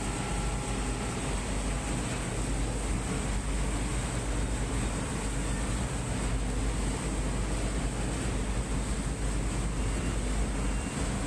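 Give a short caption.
Factory production-line machinery in a pellet-fertilizer plant running steadily. It makes a loud, constant din with a deep hum underneath and a high hiss on top.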